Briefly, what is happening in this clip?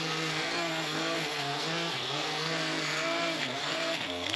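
Small two-stroke engine of a gas edging tool, run with the throttle squeezed and let off so the pitch keeps rising and falling.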